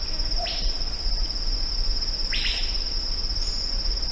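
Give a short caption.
Outdoor insect chorus: a steady, high-pitched trill with no breaks.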